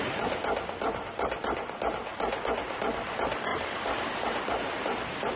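Ocean surf breaking on rocks, with a fast, even beat of sharp taps over it, about three or four a second.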